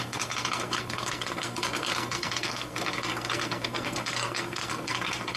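Air from a small aquarium air pump sputtering out of slits cut in submerged airline tubing in a bucket of water: a rapid, irregular run of pops and clicks over the pump's steady low hum.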